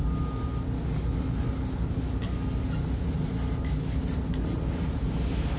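Dry-erase marker drawing on a whiteboard: faint scratchy strokes as resistor zigzags and wire lines are drawn.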